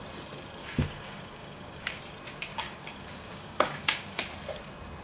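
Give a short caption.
Scattered knocks and clicks of a stainless steel mixer bowl and a plastic mixing bowl being handled and set down on a silicone mat as dough is moved from one to the other.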